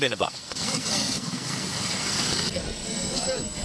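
Busy wholesale vegetable market: a steady engine rumble from a vehicle, with many people talking indistinctly over it.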